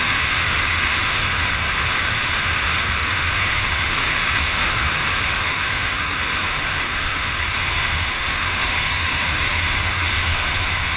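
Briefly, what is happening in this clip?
Steady rush of wind over a helmet-mounted camera's microphone during an off-road ride, with a low rumble underneath.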